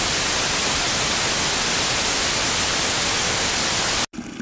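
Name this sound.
hiss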